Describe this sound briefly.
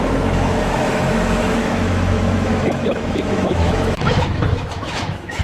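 Ice rink ambience: a steady low machine hum under a noisy wash.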